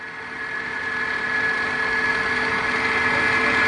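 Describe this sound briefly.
Lagun FCM 152 milling machine running, a steady mechanical whine of several constant tones over a hum.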